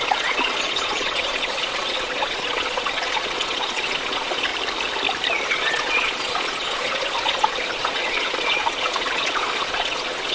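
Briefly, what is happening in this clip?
Steady sound of flowing, trickling water, even and unbroken.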